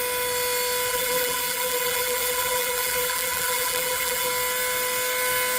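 Small electric motor of a Bohning cresting machine running steadily as it spins a wooden arrow shaft for painting, a steady hum with clear, unchanging high tones.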